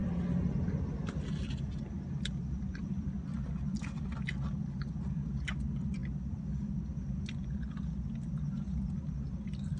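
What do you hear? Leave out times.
A person chewing a mouthful of pretzel-bun bacon cheeseburger close to the microphone, with scattered short wet mouth clicks, over a steady low hum.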